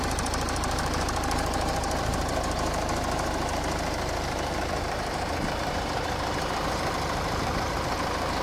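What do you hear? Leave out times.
Ford Kuga's Duratorq TDCi diesel engine idling steadily, with a clicking from the engine bay.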